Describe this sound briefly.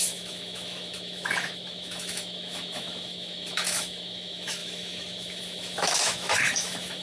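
Scattered clicks, taps and rustles from hands working on the casing of a ductless mini-split indoor unit as it is taken apart.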